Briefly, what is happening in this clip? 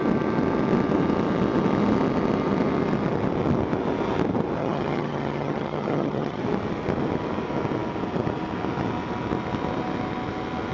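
A small Kawasaki Ninja's parallel-twin engine pulling hard at high revs on a top-speed run, its pitch climbing slowly as speed builds, under heavy wind rush.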